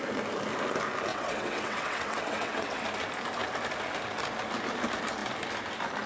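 Model railway train running along the track: a faint steady rolling whirr with rapid fine clicking, getting louder about half a second in as the coaches pass close by.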